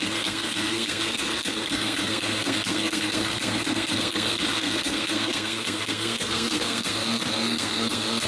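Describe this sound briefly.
A home-built impulse drive running steadily: a motor whirs as it drives a ball bearing around a curved plastic track, giving a rapid, even clicking rattle.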